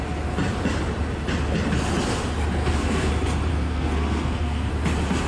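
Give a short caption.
Norfolk Southern freight train rolling past at low speed: a steady rumble of steel wheels on the rails, with a few clacks over the rail joints.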